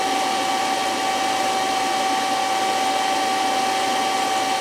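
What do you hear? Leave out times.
A small electric blower running steadily: an even airy hiss with a constant high whine.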